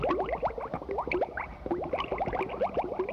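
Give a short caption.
Aquarium water bubbling steadily: a dense, continuous stream of small bubbles from an air stone or filter outflow.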